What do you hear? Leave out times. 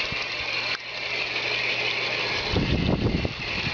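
Model Shay geared locomotive running on track: a steady mechanical whine of its electric motor and gearing over rolling wheel-on-rail noise.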